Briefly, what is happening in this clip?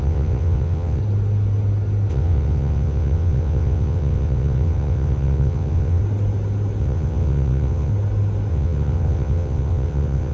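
Cockpit noise of a Bombardier Dash 8-Q400 turboprop on final approach: a loud, steady low hum from its engines and propellers over an even rush of airflow.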